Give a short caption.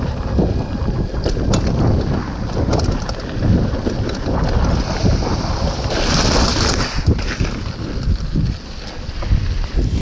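Wind buffeting the microphone of a camera riding along on a mountain bike on a dirt trail, a steady low rumble with scattered clicks and rattles from the ride.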